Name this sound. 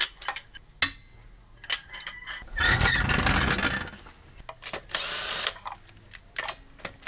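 impact wrench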